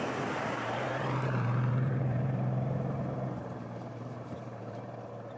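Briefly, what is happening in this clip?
Nissan Patrol SUV driving past on a gravel track, its tyres crunching over loose stones and its engine running.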